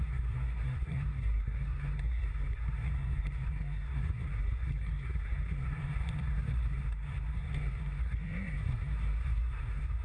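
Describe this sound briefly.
Honda VFR750's V4 engine running steadily as the motorcycle climbs at cruising speed, with a steady rush of wind over the microphone.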